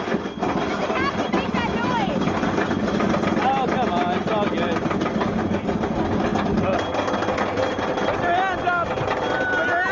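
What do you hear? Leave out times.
Roller coaster train rattling along a wooden track, with wind rushing over the microphone and riders shouting.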